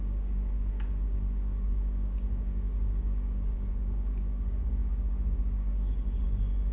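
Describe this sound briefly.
Steady low rumble with a faint hum over it, unchanging throughout, broken only by a few faint clicks.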